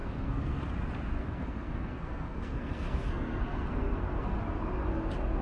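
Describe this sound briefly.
City street ambience heard while walking: a steady low rumble of traffic with faint, indistinct voices and a few light clicks mixed in.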